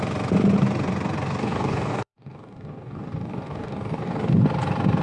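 Toyota Land Cruiser Prado 4x4's engine running at low speed as the vehicle crawls over rocks. The sound breaks off about halfway through, then comes back and grows louder, with a few low knocks near the end.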